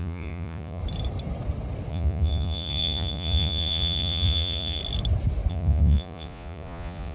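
Spinning reel's drag giving line to a hooked carp, a steady high buzz for about three seconds, over low wind rumble on the microphone.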